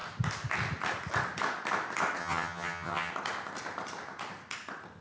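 A small audience clapping, with the individual claps distinct, dying away near the end.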